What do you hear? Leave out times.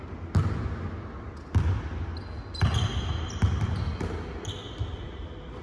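Basketball bouncing repeatedly on a hardwood gym floor during dribbling, with frequent short high-pitched squeaks of sneakers on the wood as players cut and stop.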